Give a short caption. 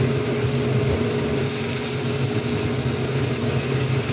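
Shredded chayote stir-frying in a hot wok: steady sizzling, with a spatula stirring and scraping through it, over a steady low hum.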